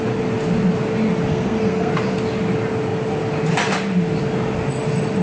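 Steady roar of a glassblowing furnace and its blowers, with a constant hum under it. A brief sharp noise about three and a half seconds in.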